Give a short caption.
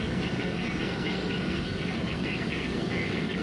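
Steady low rumble with a hum from a big container ship passing close by, with short high chirping calls scattered over it.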